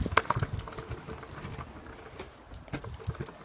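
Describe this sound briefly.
Handling noise from a hand-held phone camera.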